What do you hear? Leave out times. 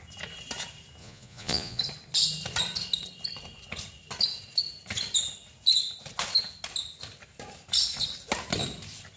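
Badminton doubles rally.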